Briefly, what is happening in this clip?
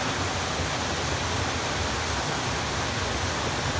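Two-tiered mountain waterfall pouring down a rock face: a steady, even rush of falling water, mostly high hiss, without change.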